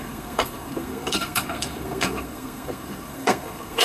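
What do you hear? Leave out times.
Screwdriver clicking against the metal shell of an AGM HK416 airsoft gearbox as the shell is pried open: scattered light clicks.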